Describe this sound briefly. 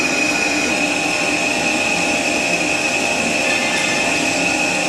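Heavy-duty lathe turning a large steel rotor shaft, the cutting tool taking a cut with a steady high-pitched whine over the machine's running hum.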